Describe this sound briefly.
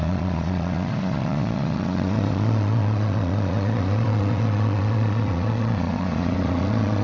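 An off-road 4x4's engine running loud and steady, its pitch shifting up and down a few times as the revs change.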